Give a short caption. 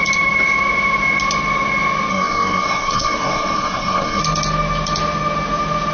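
Computer mouse clicking while cards are moved in a Spider Solitaire game: short, sharp single and double clicks at irregular intervals, about fifteen in all, over a faint steady hum and a thin high tone.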